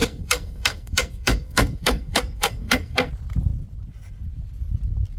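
Hammer driving nails into the wooden planks of a chicken-coop roof with quick, even strikes, about three a second, which stop a little past halfway.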